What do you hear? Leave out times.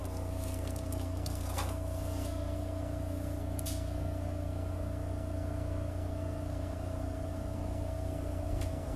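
Steady low rumble and hum inside a SEPTA Market-Frankford Line subway car moving along a station platform.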